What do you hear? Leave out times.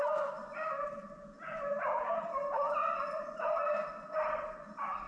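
Rabbit-hunting hounds baying in a quick, continuous run of short calls: the dogs have jumped a rabbit and are running its trail.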